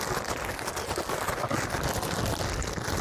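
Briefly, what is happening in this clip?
Plastic packaging crinkling and rustling as the parts of a boxed anime figure are unwrapped by hand, with many small scattered clicks and crackles.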